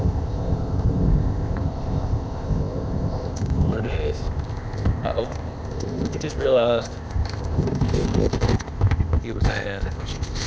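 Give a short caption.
Wind buffeting the microphone: a loud low rumble that swells and eases throughout.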